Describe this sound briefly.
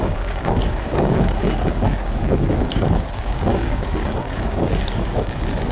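Wind buffeting the microphone of a camera on a moving bicycle, with tyre and road noise from riding over a wet surface.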